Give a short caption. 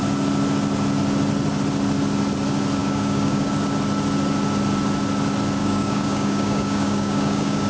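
Tow boat's engine running at a constant speed while pulling a slalom waterskier: a steady drone with a faint steady whine above it, over the rush of the wake.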